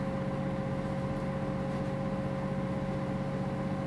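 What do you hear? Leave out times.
MAN NG 262 articulated bus's six-cylinder diesel engine running steadily, a low hum with a steady higher whine over it and no change in pitch.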